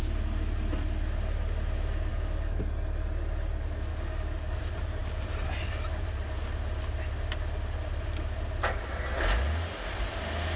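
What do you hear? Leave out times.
Off-road vehicle's engine idling steadily, heard from a camera mounted on the body, with a deep rumble and a few sharp clicks.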